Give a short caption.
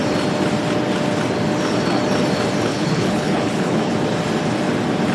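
Steady street noise with a low engine hum from a waiting vehicle, under faint background voices.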